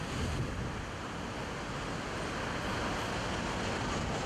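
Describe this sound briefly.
Continuous noise of heavy ocean surf breaking on rocks, rising and falling as the sets come in, with wind buffeting the microphone.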